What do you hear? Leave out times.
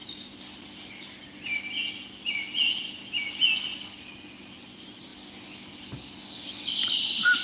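Small birds chirping, with many short high notes and a few denser bursts of twittering, over a faint steady low hum.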